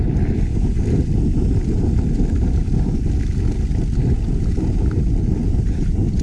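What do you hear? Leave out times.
Mountain bike riding fast down a dirt trail: a steady low rush of wind on the GoPro's microphone mixed with tyre noise, with an occasional faint knock.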